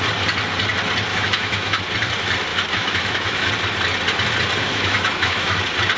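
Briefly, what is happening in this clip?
The 1925 Indiana truck's engine starting.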